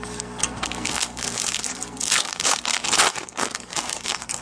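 Foil trading-card pack wrapper being torn open and crinkled by hand: a dense run of sharp crackles, busiest in the middle.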